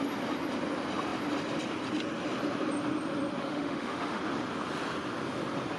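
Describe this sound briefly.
V3A-2S-93 tram running on street track amid city traffic noise.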